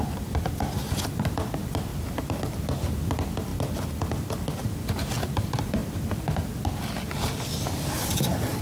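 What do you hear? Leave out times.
Long fingernails tapping on a cardboard box of sanitary pads, with many irregular sharp clicks.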